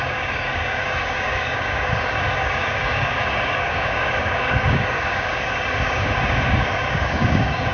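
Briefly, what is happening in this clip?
Diesel engine of a T-150K wheeled tractor running steadily under load while pulling a cultivator, growing gradually louder as it approaches.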